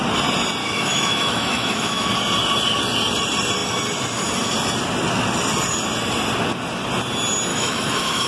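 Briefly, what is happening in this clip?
Woodworking machines running steadily.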